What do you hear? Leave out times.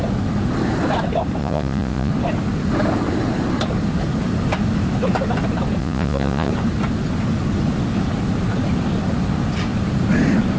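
Steady roar of a commercial gas wok burner and kitchen exhaust hood.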